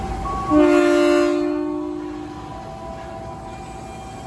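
Horn of an ex-Tokyo Metro 6000 series electric commuter train sounding one blast of about two seconds, a chord of several notes that starts suddenly just under a second in and then fades, over the train's steady electrical hum. The blast is typical of a driver's signal as the train prepares to pull out.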